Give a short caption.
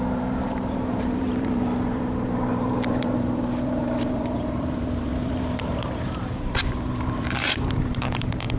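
A steady low mechanical hum, unchanging in pitch.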